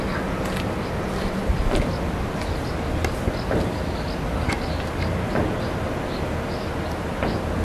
Lago die Poschiavo, kalt, klar und fischreich
Poschiavo, Switzerland, 19 July 2011, 11:09